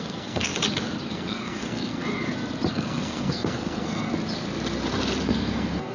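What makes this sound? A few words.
street ambience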